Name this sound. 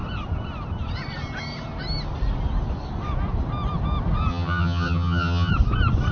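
gull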